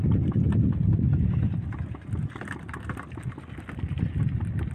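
Uneven low wind rumble on a small wooden fishing boat, with scattered taps and knocks from the line being hauled in and freshly caught tuna flapping on the deck boards, busiest around the middle.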